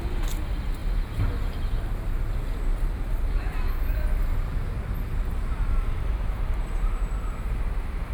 Fangbang Road, Shanghai - in the old district
Walk across the road in the old district, Binaural recording, Zoom H6+ Soundman OKM II